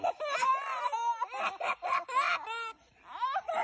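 Two toddlers laughing hysterically together, high-pitched laughs in quick repeated bursts, with a brief pause about three quarters of the way through.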